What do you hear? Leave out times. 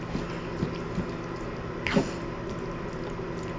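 A metal fork stirring through creamy fettuccine alfredo in a bowl: soft, wet squishing with faint scrapes.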